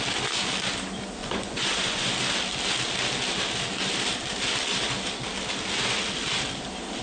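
Clear plastic bags and wrapping rustling and crinkling as clothing is pulled out and unwrapped by hand, with two sharper crackles, one about half a second in and one near the end.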